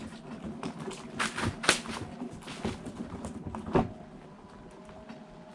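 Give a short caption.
Wheelchair wheels rolling over a loose gravel trail: a steady crunching and crackling of stones, with a few sharper clicks.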